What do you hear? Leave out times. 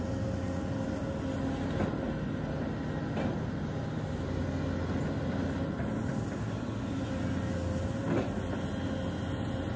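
Sumitomo excavator's diesel engine and hydraulics running steadily under load.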